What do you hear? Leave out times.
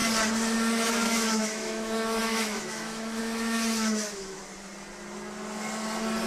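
Several Rotax 125 cc two-stroke racing kart engines running together as the karts race past. Their pitch repeatedly climbs and drops as the drivers rev up and lift off.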